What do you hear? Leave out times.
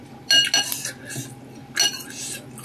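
Close-up eating sounds: a metal spoon tapping and scraping in a ceramic bowl of meatball soup with noodles.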